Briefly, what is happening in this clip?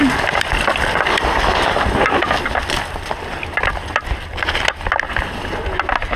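A skydiver crashing into trees under his parachute.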